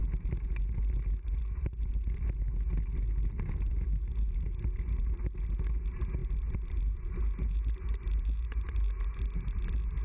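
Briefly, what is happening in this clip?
Loud, constant wind rumble buffeting a mountain-bike action camera's microphone, mixed with the rattle and crunch of the bike's tyres and frame over a rough gravel and dirt trail on a fast descent.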